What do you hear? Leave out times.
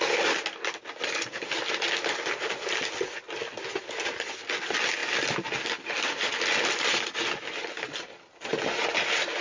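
Packaging crinkling and rustling in irregular bursts of crackles as a parcel is unpacked by hand.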